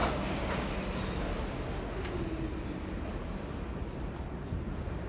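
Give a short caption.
New York City subway train pulling into the station and slowing to a stop.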